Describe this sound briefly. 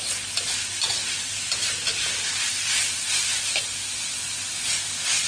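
Naem (Thai fermented pork) and pork skin sizzling in a hot wok while a metal spatula scrapes and taps against the pan as it is stir-fried.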